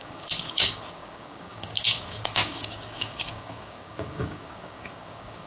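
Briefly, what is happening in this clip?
Plastic Lego bricks being handled and pressed onto a small model.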